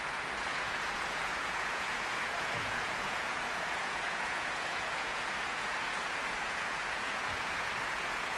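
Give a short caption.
Large theatre audience applauding steadily, a continuous, even wash of clapping that neither swells nor fades.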